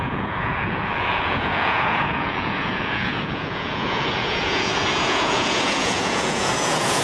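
Twin-engine widebody jet airliner passing low overhead on approach with gear down: a steady, loud jet engine noise that grows brighter as it comes closer, with a faint high whine near the end.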